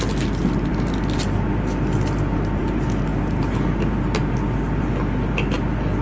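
Steady low hum and hiss of a recording's background noise, with a few scattered faint clicks. The sharpest click comes just after the start.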